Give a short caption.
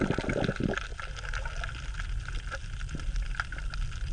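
Water gurgling and sloshing, heard underwater and muffled. It comes in bursts.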